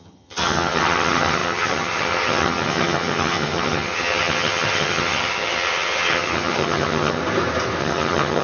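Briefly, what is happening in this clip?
A few sharp clicks.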